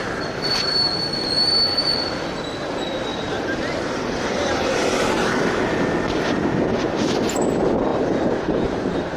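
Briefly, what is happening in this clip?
Road traffic on a busy street: passing jeepneys and other vehicles, their engine and tyre noise swelling as they go by. A high thin whine comes and goes.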